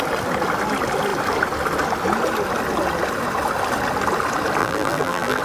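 Shallow rocky stream flowing and splashing over stones, a steady sound of running water.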